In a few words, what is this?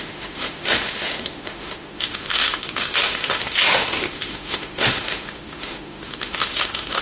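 foil wrapper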